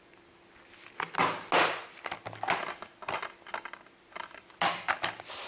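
Plastic DVD case being snapped shut: two sharp clicks about one and a half seconds in, then smaller rattles and crinkles as the case is handled, and another quick group of clicks near the end.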